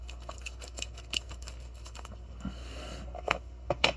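Small handling noises at a table: a plastic jelly packet rustling and light clicks, then a few sharper taps near the end as a hardtack cracker is set down in a hard plastic tray. A steady low hum runs underneath.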